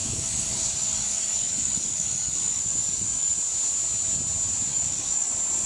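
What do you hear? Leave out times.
Electric Blade 130X RC helicopter in flight, a steady high-pitched whine of its motor and rotors, with its tail rotor running on newly fitted ceramic bearings.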